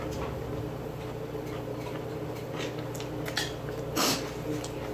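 Close-up eating sounds of a person eating with her fingers: faint mouth and finger noises, then a short, loud suck as she licks her fingers about four seconds in. A steady low hum runs underneath.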